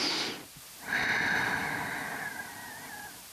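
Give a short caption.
A woman breathing softly: four slow breaths.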